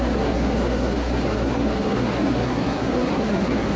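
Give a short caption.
Diesel railcar idling at the platform: a steady mechanical hum over a low rumble.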